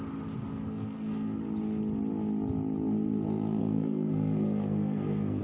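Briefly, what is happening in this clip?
A motor vehicle driving past on the street.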